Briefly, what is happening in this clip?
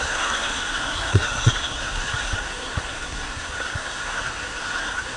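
Rowing shell gliding with its oar blades dropped onto the water: a steady rush of water along the hull and dragging blades that fades as the boat slows.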